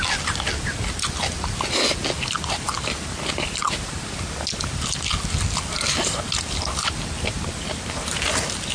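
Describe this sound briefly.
Close-miked eating sounds: a person biting, chewing and crunching mouthfuls of boiled buffalo offal and raw vegetables, with wet mouth clicks.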